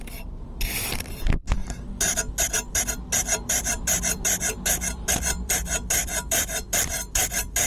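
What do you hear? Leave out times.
Knife blade cutting through kinetic sand.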